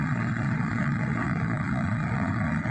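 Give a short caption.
Clove bud stripping machine running steadily. An even motor drone sits beneath a continuous rattling hiss as stripped clove buds pour out into the catch basin.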